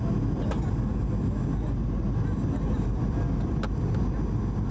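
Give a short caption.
Steady cabin noise of a Boeing 737-800 with CFM56-7B engines, airflow and engine sound heard from a seat inside, with a few faint clicks.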